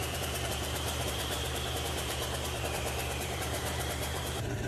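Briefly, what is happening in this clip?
Ford 302 small-block V8 running steadily, with the high whine of a Detroit Diesel 12.7 L semi-truck turbo spooling on it through a homemade hot side. The whine holds a fairly steady pitch.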